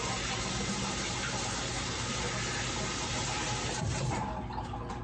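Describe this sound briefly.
Kitchen sink faucet running while hands are rinsed under it.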